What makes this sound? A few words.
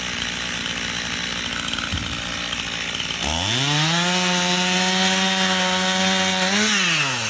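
chainsaw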